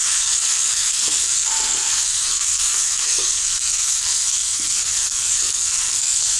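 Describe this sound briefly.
Chopped onion, green chillies and ginger sizzling in hot oil in a kadai while a spoon stirs and scrapes through them.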